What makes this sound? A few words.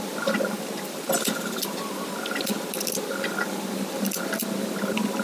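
pineapple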